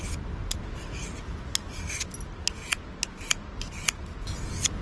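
Knife blade stroked back and forth across a small handheld sharpening stone: a run of short scraping strokes, roughly one a second, with sharp metallic ticks between them.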